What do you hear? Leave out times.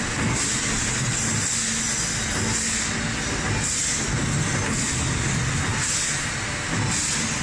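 Moving bolster of a large straight-side mechanical press travelling on its floor rails.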